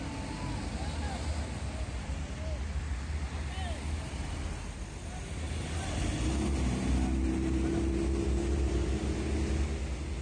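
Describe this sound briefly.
Scania K410iB coach's diesel engine rumbling as it pulls in and stands.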